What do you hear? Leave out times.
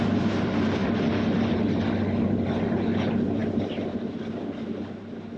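Outboard motor of a bass boat running steadily at cruising speed, about 30 mph, with wind and water rushing past the hull.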